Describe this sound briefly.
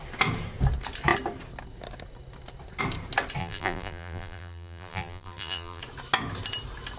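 Ratchet and socket being worked on a fire pump's anode to loosen it: clusters of ratchet clicks and metal-on-metal clinks, with short pauses between strokes.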